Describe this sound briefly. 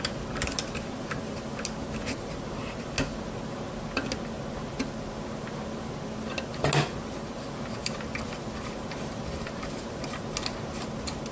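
Small precision Phillips screwdriver driving screws into a graphics card's metal heatsink X-bracket: irregular light clicks and ticks of metal on metal.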